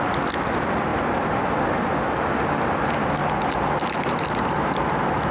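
Steady city traffic hum, with small wet clicks of a person chewing soft, sticky peanut nougat close to the microphone; the clicks bunch up about two-thirds of the way through.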